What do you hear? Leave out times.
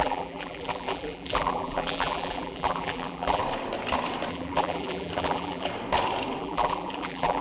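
A run of sharp knocks and thumps over hall noise.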